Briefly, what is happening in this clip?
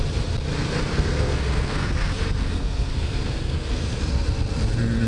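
Yamaha MT-07's 689 cc parallel-twin engine and exhaust running steadily while the bike is ridden, heard from on board.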